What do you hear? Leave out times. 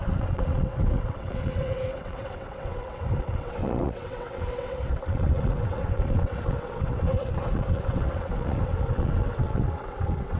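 Electric dirt bike being ridden off-road: the motor's steady whine drifts a little up and down with speed over a low rumbling noise.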